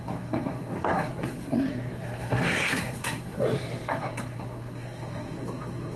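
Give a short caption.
Hand screwdriver driving screws into wooden slats.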